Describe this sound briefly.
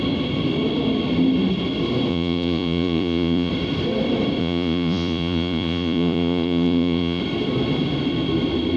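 Madrid Metro Line 10 train running along the station platform: a steady, loud rumble of wheels and running gear with a steady high-pitched whine above it.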